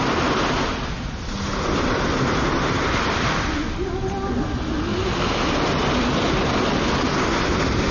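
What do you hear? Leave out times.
Small waves breaking and washing up on the beach at the water's edge.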